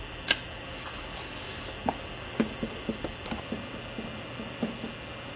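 A sharp click about half a second in, then a run of light, irregular knocks, two or three a second, over a steady hiss.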